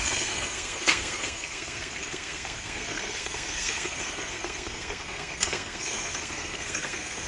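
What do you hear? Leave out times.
Spiced curry with potatoes simmering and sizzling in a kadai just after water has been added: a steady hiss.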